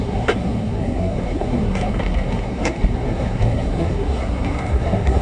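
Cars passing close by over a railway level crossing: a steady low rumble of engines and tyres, with a couple of short sharp clicks.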